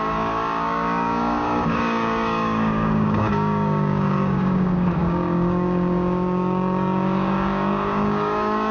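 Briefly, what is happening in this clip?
Ministock race car's engine, a Ford Mustang LX notchback, running hard at speed, heard from inside the cockpit with road and wind noise.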